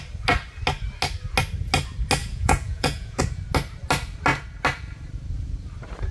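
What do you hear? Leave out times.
Hammer blows on the joint of a bamboo crossbar and a wooden post.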